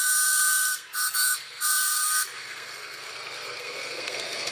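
Miniature steam locomotive's two-tone whistle blown three times (long, short, long), with a hiss of steam over the notes. Then the locomotive runs past, its running noise building slightly and fading toward the end.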